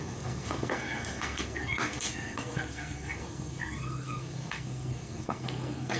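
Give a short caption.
A plastic pouch of vegetable oil handled over a pan.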